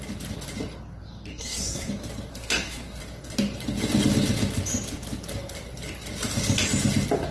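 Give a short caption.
Industrial straight-stitch sewing machine stitching soft fabric in short runs.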